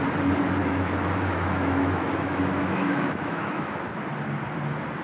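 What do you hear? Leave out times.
Urban road traffic running steadily.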